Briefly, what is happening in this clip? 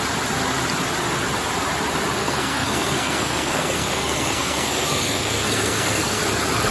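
Shallow rocky forest stream running and splashing over stones in small cascades.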